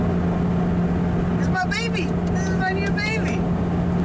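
Lotus Elise Club Racer's mid-mounted four-cylinder engine and road noise heard from inside the cabin while driving, a steady drone that holds one pitch throughout.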